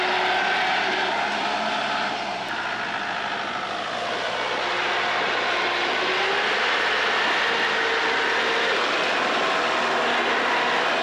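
Kubota L4508 tractor's four-cylinder diesel engine run hard at high revs as the tractor, stuck axle-deep in paddy mud, tries to drive out. The revs ease off for a couple of seconds around two and a half to four and a half seconds in, then climb again.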